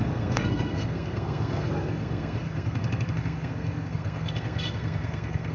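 Steady low engine rumble, with faint voices and a few clicks mixed in.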